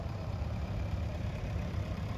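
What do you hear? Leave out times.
Several vintage farm tractor engines running at low revs as a slow line of tractors passes close by: a steady, continuous engine rumble.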